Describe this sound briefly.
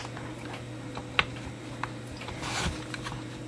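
Scattered light clicks and knocks of an Eli Terry wooden clock movement being handled and taken apart, its wooden plates, wheels and pegs tapping against each other in short clusters.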